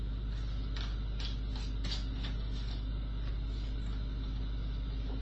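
Tarot cards being handled and drawn from the deck: an irregular run of light card clicks and flicks between about a half and two and a half seconds in, over a steady low hum.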